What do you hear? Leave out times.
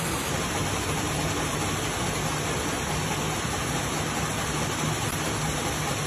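Wire nail-making machines running, a loud, steady mechanical din with a low hum under it.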